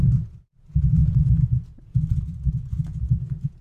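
Typing on a computer keyboard: quick keystrokes in several short runs, with a brief pause about half a second in.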